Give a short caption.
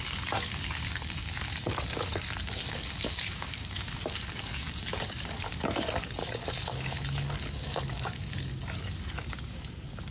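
Wild boar rib pieces sizzling as they fry in their own rendered fat in a wok. A metal ladle clinks and scrapes against the pan now and then as the excess oil is scooped out.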